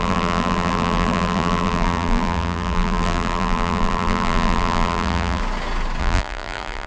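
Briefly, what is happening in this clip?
Small electric DC motors of a homemade model tractor and its rice-transplanting mechanism running, a steady whir that starts abruptly.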